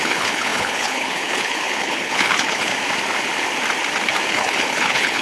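Steady rushing of flowing water, like a stream or river, with a few faint ticks about halfway through.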